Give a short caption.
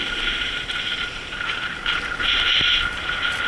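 Skiing down a groomed run.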